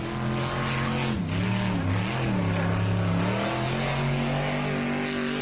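Formula Offroad buggy's engine revving hard under load on a steep dirt hill climb. The pitch dips briefly twice as the throttle is eased and reapplied, then drops sharply and climbs again near the end.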